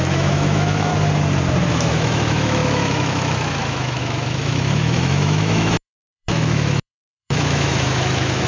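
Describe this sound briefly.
New Holland 4710 tractor's three-cylinder diesel running steadily under load while it pulls a rotary tiller through flooded mud, its engine note shifting in pitch now and then.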